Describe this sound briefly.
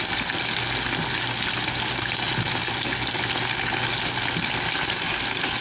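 Ripe plantain slices deep-frying in oil in a saucepan: a steady sizzle with fine crackling.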